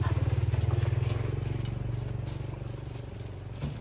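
Small motorcycle engine running close by, a low rapid putter that fades over the few seconds, with a single knock near the end.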